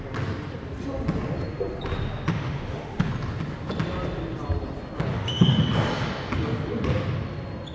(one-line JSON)
{"title": "ARC basketball court, Queens University - ARC Basketball Court", "date": "2018-03-20 14:55:00", "description": "Please refer to the audio file for names of the location and the recordist. This soundscape recording is part of a project by members of Geography 101 at Queen’s University.", "latitude": "44.23", "longitude": "-76.49", "altitude": "92", "timezone": "America/Toronto"}